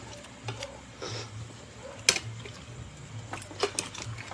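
Cutlery clicking and tapping against a plate during a meal, with one sharp click about two seconds in and a few more near the end, over a steady low hum.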